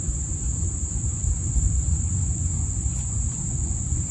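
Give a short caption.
Woodland ambience: a steady, high-pitched insect drone.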